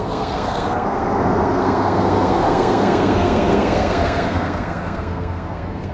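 A vehicle passing by: a steady rushing noise that swells to its loudest about two and a half to three and a half seconds in, then fades away.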